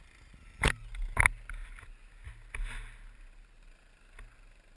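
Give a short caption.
Husaberg 650 snow bike's single-cylinder four-stroke engine idling low.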